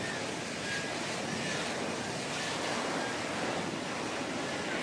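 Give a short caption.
Steady jet roar of an F-35B Lightning II's F135 engine and lift fan as the jet hovers in short-take-off-and-vertical-landing mode, before a vertical landing.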